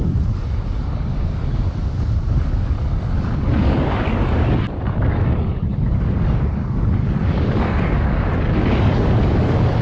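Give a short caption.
Heavy wind buffeting a GoPro's microphone during paraglider flight: a loud, low rumbling rush that swells and eases.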